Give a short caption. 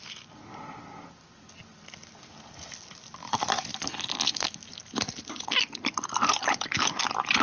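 Close-miked chewing of raw abalone.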